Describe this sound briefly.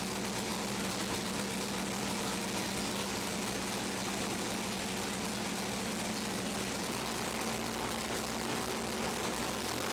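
A 1972 L88 427 big-block Chevrolet V8 with a solid-roller cam runs on an engine dyno.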